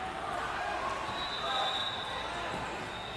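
Steady babble of many voices echoing in a large tournament hall, with a few dull thuds of bodies and feet on the wrestling mats.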